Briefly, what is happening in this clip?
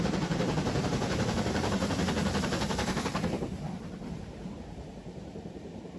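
BR Standard Class 7 steam locomotive No 70000 'Britannia' approaching at speed.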